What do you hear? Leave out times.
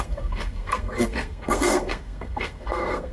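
A person chewing a large mouthful of rice wrapped in aged kimchi.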